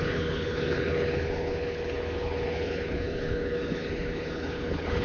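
A work truck's engine running steadily, with one steady whining tone held over the drone. A brief higher tone sounds right at the start.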